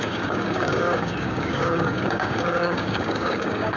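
Bicycle being ridden along a road: irregular clicks and rattles from the bike over a steady rushing noise.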